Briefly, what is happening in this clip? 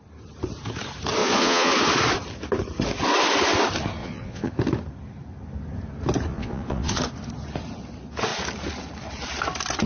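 Clear plastic wrap crinkling and a cardboard box rustling as a wrapped PowerBlock Elite adjustable dumbbell is handled and lifted out of its packaging. There are three bursts of crinkling, with sharp clicks and knocks between them.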